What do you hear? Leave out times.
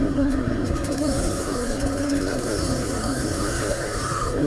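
Derbi Senda Xtreme 50cc two-stroke motorcycle engine held at high, steady revs while riding.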